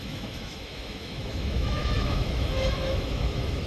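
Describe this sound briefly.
Steam-hauled train's wheels running on the rails with a low rumble that grows louder.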